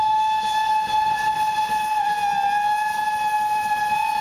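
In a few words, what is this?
steam whistle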